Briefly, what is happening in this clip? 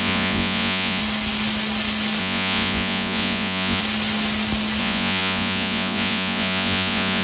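Arc welding on a steel truck frame rail.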